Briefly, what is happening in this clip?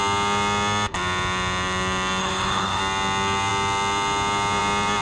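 Onboard sound of a single-seater racing car's engine at high revs, pitch climbing and stepping back at each quick upshift.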